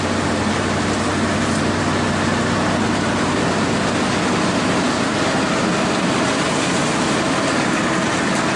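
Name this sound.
bus engine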